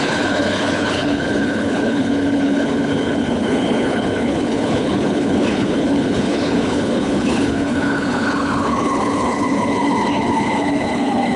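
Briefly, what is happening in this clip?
London Underground tube train arriving at a platform and braking: a steady rumble and hum of wheels on rail, with clicks over the rail joints.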